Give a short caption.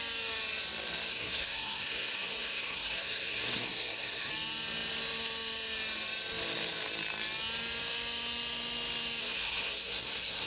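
JR Vibe 90 RC helicopter's nitro engine and rotor head running hard in 3D flight: a continuous high whine whose pitch dips and recovers again and again during tic-toc manoeuvres.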